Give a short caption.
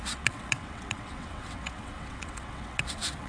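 Stylus tip tapping and ticking on a tablet's glass screen during handwriting: about a dozen irregular clicks in two clusters, over a steady low hum.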